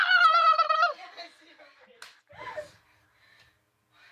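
A person's loud, high-pitched, wavering squeal that ends about half a second in, followed by faint voices.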